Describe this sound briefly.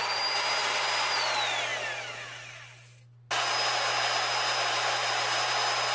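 Corded electric drill spinning the input of an oil-filled, 3D-printed fluid coupler in four runs. Each run climbs to a steady high whine and winds down with a falling pitch when the trigger is let go. At this drill's speed little torque makes it through the coupler to the output side.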